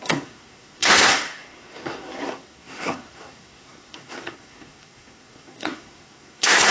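Hand work on a wooden display at a workbench. Two loud short bursts, about a second in and again near the end, with quieter knocks and scrapes between them.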